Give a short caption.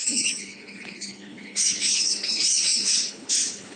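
Budgerigars chirping and squawking in short calls, with sharp clicks among them in the first part.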